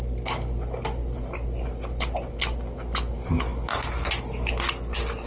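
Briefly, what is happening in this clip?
Close-miked chewing of marinated pork ribs (dwaeji galbi), with frequent short smacks and clicks, over a steady low hum.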